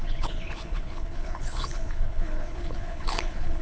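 Steady insect buzz of flies or bees, with scattered short clicks and crunches from someone eating crispy roasted pork skin, the loudest about three seconds in.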